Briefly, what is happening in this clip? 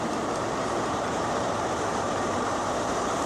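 CrossCountry HST's Class 43 diesel power car running into the platform, its engine and wheels getting louder as it comes alongside.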